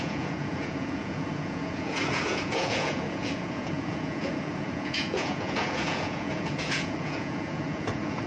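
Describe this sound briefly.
Steady whirring background noise.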